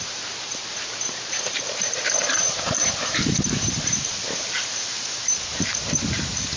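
Small white terrier making short, repeated vocal sounds as it chases and noses a large ball across grass, loudest about three and a half seconds in and again near the end.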